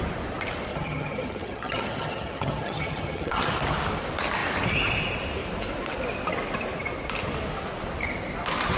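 Badminton rally: racket strings hitting the shuttlecock about once a second, the loudest stroke about three and a half seconds in. Short shoe squeaks on the court floor and a murmur of voices from the hall come between the strokes.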